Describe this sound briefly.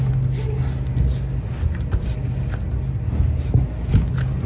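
Knife slicing and scraping the hard dried crust off a dry-aged beef rib loin.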